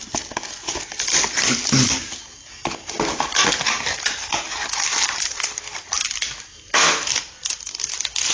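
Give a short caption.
Plastic wrapping on 2020 Panini Absolute football card packs crinkling and tearing as the packs are opened, with cards shuffled between the hands.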